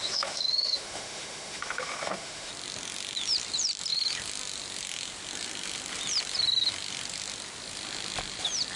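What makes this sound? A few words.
bird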